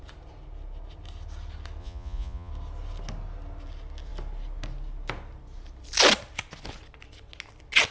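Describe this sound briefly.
Masking tape being pulled off the roll and torn into strips, with paper rustling and handling sounds as the strips are pressed onto the corners of a sheet on a wooden board.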